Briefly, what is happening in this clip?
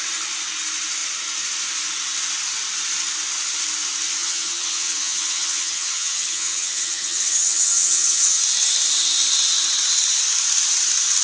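KATO N-gauge model trains running on track.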